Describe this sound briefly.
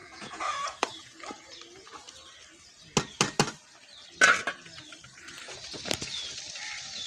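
Beef stew simmering and sizzling in an aluminium pot on a charcoal stove, a steady high hiss.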